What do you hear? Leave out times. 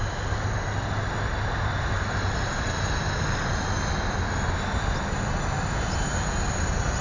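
eSky Big Lama coaxial electric RC helicopter in flight: a steady rotor hum under a high motor whine that rises and falls in pitch as the throttle changes.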